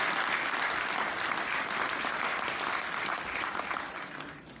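Audience applauding, a dense patter of many hands clapping that tapers off about four seconds in.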